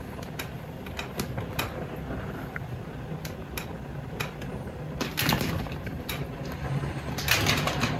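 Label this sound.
cat paws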